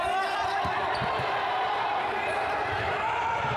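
A group of people yelling as they scramble up off the floor and run across an indoor sports court, shoes squeaking and feet thudding on the wooden floor. The sound starts abruptly and stays loud, with the hall's echo.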